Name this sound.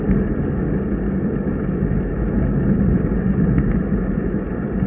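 bicycle ride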